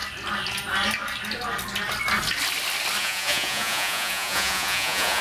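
Hot oil in a wok deep-frying mullet: bubbling and crackling at first, then a dense, steady sizzle from about two and a half seconds in as a fresh batch of raw fish goes into the oil.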